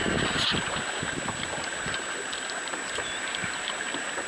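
Water lapping around a small fishing boat with light wind, faint small ticks scattered through. A single sharp knock about a second in is the loudest sound.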